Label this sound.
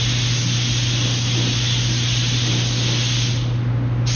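spray gun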